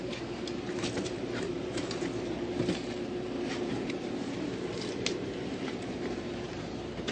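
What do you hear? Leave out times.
Steady drone of a sportfishing boat's machinery.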